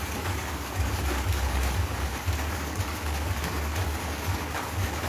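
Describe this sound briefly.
Heavy rain falling and splashing on the ground, in several short takes that change level abruptly.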